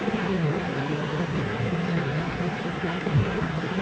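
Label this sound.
background noise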